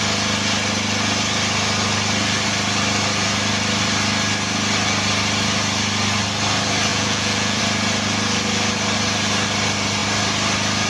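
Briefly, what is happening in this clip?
Hydraulic power unit of a forklift solid-tyre press running with a steady, loud hum while the press holds the tyre down so the lock ring can be fitted.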